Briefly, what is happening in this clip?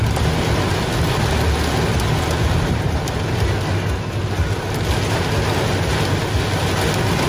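Heavy rain pelting a truck's windshield and roof, heard from inside the cab as a steady dense hiss with a low rumble beneath it.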